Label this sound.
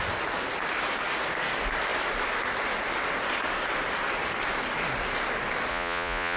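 applause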